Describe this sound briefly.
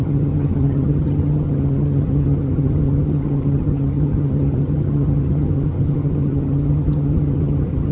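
Steady low rumble of airflow and engines heard inside the cabin of an Airbus A319 in flight on approach.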